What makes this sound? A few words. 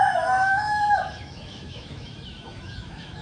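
rooster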